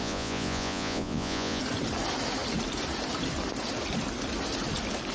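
Steady, even hiss with a few faint ticks and taps, heard through a police car's dashcam microphone.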